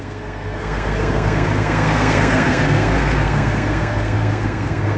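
Street traffic: a vehicle passing, its noise swelling and then fading over a few seconds, over a steady low hum.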